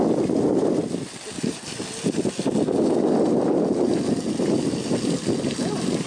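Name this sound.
raking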